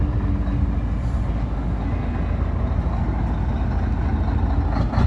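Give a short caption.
Scania 113 truck's 11-litre straight-six diesel on a straight-through exhaust, pulling away with loud revs that climb and drop off several times between gear changes.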